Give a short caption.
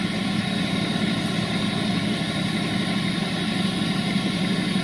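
A train's engine idling steadily, a constant low hum that does not change.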